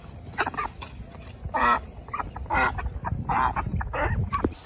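Call ducks quacking loudly, a run of about six short quacks roughly once a second.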